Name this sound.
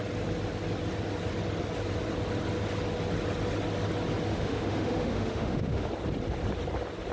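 machine hum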